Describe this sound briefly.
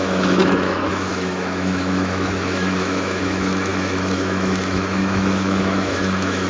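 Worx WG749 40V brushless self-propelled lawn mower running while cutting grass.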